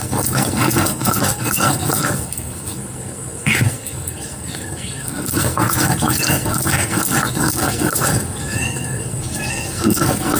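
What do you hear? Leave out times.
Grinding stone and hand-stone (shil and nora): the stone is rubbed back and forth over pumpkin flowers and red lentils to make a paste, giving a gritty scraping of stone on stone in spells with short pauses between.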